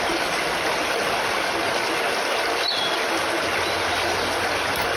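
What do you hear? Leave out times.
Shallow rocky creek flowing steadily over stones.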